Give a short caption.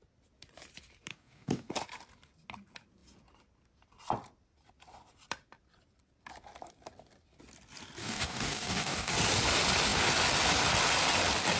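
Thin pink tissue wrapping paper crinkling and rustling as it is crumpled in the hands.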